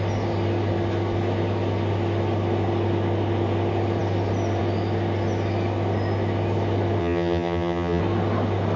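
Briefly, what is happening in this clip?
Powder coating booth and spray gun running: a steady electric motor hum under a hiss of air as powder is sprayed.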